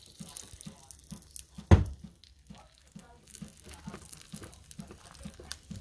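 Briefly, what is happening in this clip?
Sucuk and kashar cheese toast sizzling and crackling in a closed toaster.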